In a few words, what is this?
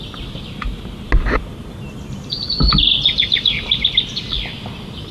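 bees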